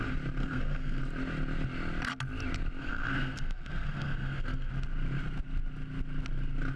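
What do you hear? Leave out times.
Enduro dirt bike engine running under throttle while riding a rough trail, with frequent knocks and rattles from the bike going over bumps.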